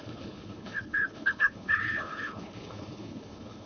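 A person whistling a few notes: four quick short notes, then one longer held note that dips slightly in pitch.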